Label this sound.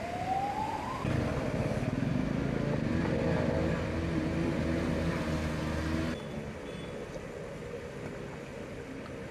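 siren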